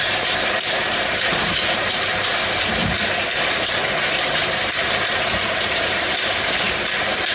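Pepper grinder being twisted over a frying pan, a run of scattered dry crunching clicks, over a steady low hum and the sizzle of food frying.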